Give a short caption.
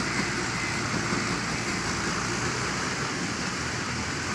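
Steady, loud machinery noise of a stone crusher plant at work, with the diesel engine of a JCB 530-70 telehandler working as it scoops crushed stone and tips it into a dump truck.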